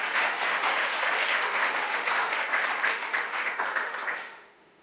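Audience applauding: many hands clapping. The applause fades out about four and a half seconds in.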